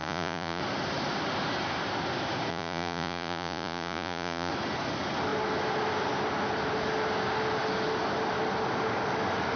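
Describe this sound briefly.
Boeing 727-200's three Pratt & Whitney JT8D turbofan engines at takeoff power as the jet lifts off and climbs away: a steady, loud rushing jet noise.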